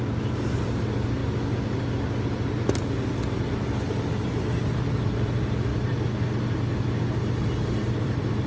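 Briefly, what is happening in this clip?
A steady machine hum with several held tones throughout, and now and then a sharp clink as metal hand tools such as pliers and pincers are picked up and set down on a workbench.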